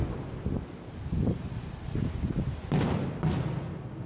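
Aerial fireworks shells bursting: a run of dull low thuds, then two loud booms about three seconds in, half a second apart, each trailing off.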